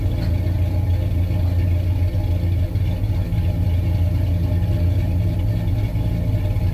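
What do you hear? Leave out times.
LS V8 in a swapped Chevrolet Caprice idling steadily through Flowmaster 50 Delta Series mufflers, a low, even exhaust note.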